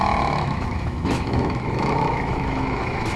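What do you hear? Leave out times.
Several motorcycle engines running at low speed in a slow group ride, heard from one of the moving bikes, a steady low rumble.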